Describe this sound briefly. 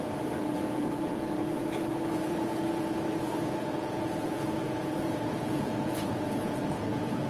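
Inside a running passenger train carriage.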